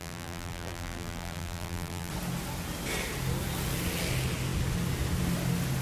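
Steady rain falling on a wet street, with vehicles driving along the flooded road. From about halfway, an engine hum grows louder as one comes close, and its tyres hiss through the water.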